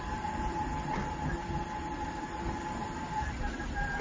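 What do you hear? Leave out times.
Mobility scooter rolling along paving, its electric drive whining steadily over a low rumble.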